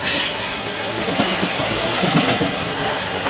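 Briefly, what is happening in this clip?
Express passenger train running at speed, heard from the open doorway of a coach: the wheels clatter over the track with irregular low thumps above a steady rushing noise.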